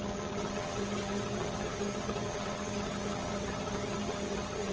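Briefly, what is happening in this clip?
Countertop blender motor running steadily at one speed as it blends a yellow-green mixture, a constant hum that does not change.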